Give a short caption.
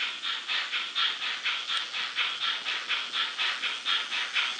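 HO-scale DRG Class 44 steam locomotive model's DCC sound decoder playing steam exhaust chuffs through its small onboard speaker while the model runs.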